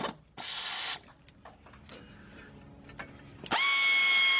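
Power ratchet with a 12 mm socket running a brake caliper's lower mounting bolt out: a short burst about half a second in, then near the end a longer run at a steady, even whine.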